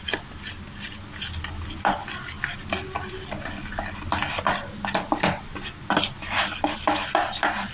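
Metal spoon stirring flour and water into a paste in a plastic bowl: scattered taps and scrapes of the spoon against the bowl, coming quicker and louder about halfway through.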